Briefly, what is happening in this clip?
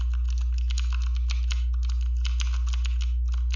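Continuous fast typing on a computer keyboard: a dense run of key clicks with brief gaps now and then, over a steady low hum that is louder than the typing.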